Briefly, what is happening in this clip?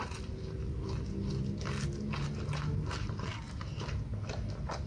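Labrador retriever biting and chewing a large grilled sandwich, with irregular crunching bites into the toasted crust.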